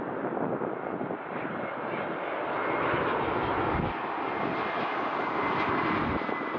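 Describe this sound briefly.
A passing airliner's engines.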